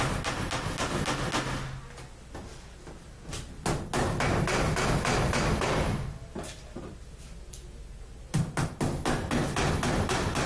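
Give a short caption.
Claw hammer tapping small nails into the thin back panel of an IKEA HEMNES dresser.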